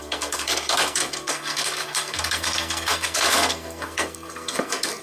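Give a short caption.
Rapid, irregular clicking and tapping of metal parts as a mounting pole is fitted and screwed onto a solar street light's metal fixture.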